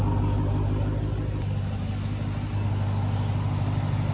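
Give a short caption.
Straight-piped 2023 Dodge Charger SRT Hellcat Redeye Jailbreak's supercharged 6.2-litre Hemi V8 idling steadily.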